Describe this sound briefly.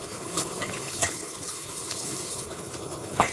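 Chopped shallots, garlic and green chillies sizzling as they fry in a steel pan, with a slotted metal spatula scraping and clicking against the pan as they are stirred.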